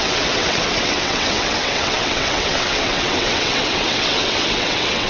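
Steady rushing of a mountain stream through a narrow rock gorge, which cuts off abruptly near the end.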